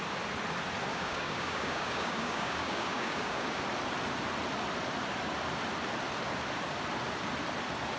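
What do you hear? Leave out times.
Small waterfall on a rocky stream, water rushing steadily over boulders into a pool.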